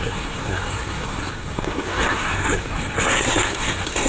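Shallow swamp water splashing a few times, the loudest splash about three and a half seconds in.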